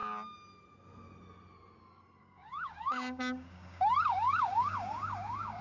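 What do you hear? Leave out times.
Emergency vehicle sirens passing, switching between a slow rising-and-falling wail and a fast yelp.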